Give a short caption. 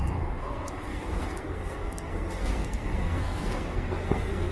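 Street traffic.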